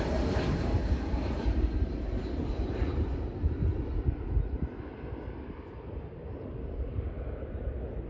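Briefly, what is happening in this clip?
Twin-engine jet airliner taking off under full thrust.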